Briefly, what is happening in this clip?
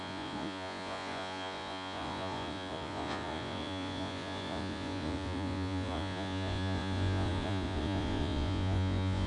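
Komatsu PC200 hydraulic excavator working as it digs and loads a dump truck.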